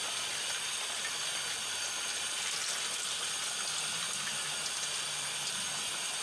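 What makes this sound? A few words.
frying food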